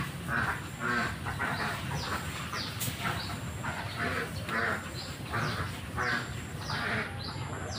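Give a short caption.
Chickens clucking in short repeated calls.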